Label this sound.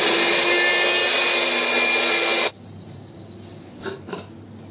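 mixer grinder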